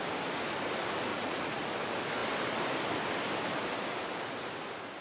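A steady, even rushing noise with no pitch or rhythm, fading out near the end.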